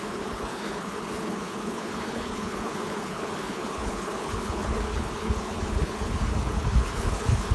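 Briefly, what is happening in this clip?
Honeybees humming steadily from an open, crowded hive box.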